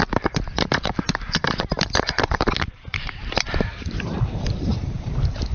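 A fast, irregular run of sharp clicks and knocks from a head-mounted GoPro being handled. About halfway through, wind starts buffeting the microphone with a low rumble.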